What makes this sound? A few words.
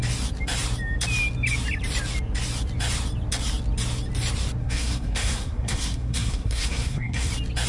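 trowel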